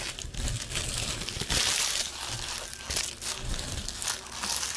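Trading card pack wrapper crinkling irregularly in the hands as the cards are handled, loudest about two seconds in.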